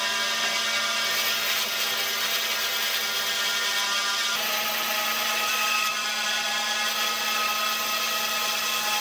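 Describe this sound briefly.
Vertical band saw running and ripping wooden boards lengthwise: a steady motor hum under a high blade whine and the rasp of the cut. The whine changes pitch abruptly several times.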